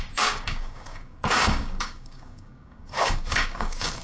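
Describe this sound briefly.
Hockey card packaging being torn open and handled: wrapping and cardboard tearing and crinkling, with irregular sharp clicks and knocks as a metal card tin is opened and cards are handled.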